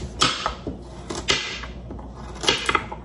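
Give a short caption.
Kitchen knife slicing a carrot into rounds on a bamboo cutting board.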